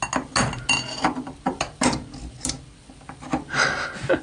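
Sharp clicks and metallic clinks as a small turned brass part is worked loose from a 5C collet in a Taig lathe headstock, one clink ringing briefly about half a second in. A soft rustle of handling follows near the end.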